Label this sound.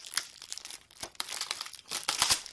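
shrink wrap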